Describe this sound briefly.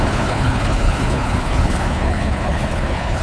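Diesel engines of semi-trucks running.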